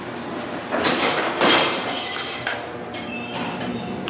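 Elevator car doors sliding shut, a rising and falling rush of noise that peaks about one and a half seconds in. A few light clicks of the car's floor buttons being pressed follow.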